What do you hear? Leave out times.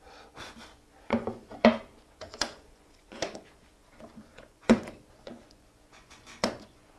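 Small pieces of wood slid and set down on a plywood bench top.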